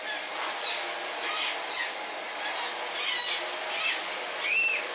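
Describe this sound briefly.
Vacuum cleaner running steadily, with a rainbow lorikeet's repeated chirps, each rising and falling in pitch.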